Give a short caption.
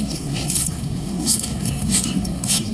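Knife slicing through raw pumpkin flesh held in the hand.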